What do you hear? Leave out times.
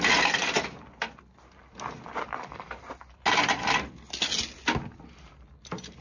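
A diesel tow truck, a 12-valve Cummins, idling with a steady low hum.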